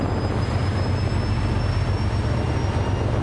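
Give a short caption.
Tugboat's diesel engines running with a steady low drone under a rushing noise.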